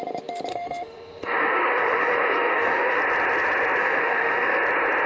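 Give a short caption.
Receiver audio from a shortwave transceiver on the 12-metre band.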